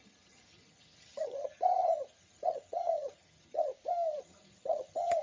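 Spotted dove cooing: four two-part coos begin about a second in, each a short note followed by a longer arched note that falls away. A single sharp click comes during the last coo.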